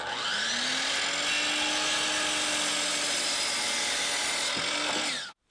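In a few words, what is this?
saw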